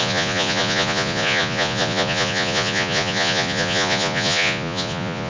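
A tarot deck being shuffled overhand, the cards flicking against each other in a quick run of soft clicks. Near the end comes one louder click, and then the shuffling stops.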